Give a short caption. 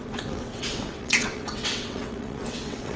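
Close-miked eating: a metal fork clicking and scraping on a griddle pan, with chewing and mouth sounds in between, as short irregular clicks over a faint steady hum.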